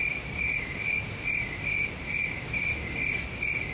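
A cricket chirping steadily, a single high chirp repeated about twice a second.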